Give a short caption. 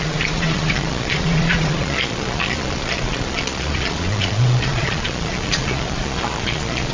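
Close-up chewing of a mouthful of burger.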